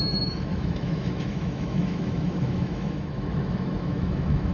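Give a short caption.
Bombardier TVR rubber-tyred guided tram running close by, its traction and auxiliary equipment humming steadily.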